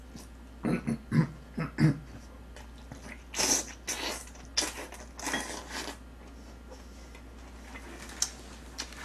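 Close-miked eating sounds from a mouthful of braised short ribs and aged kimchi: slurps and wet chewing that come in short bursts, the loudest about four and six seconds in, with a sharp click near the end.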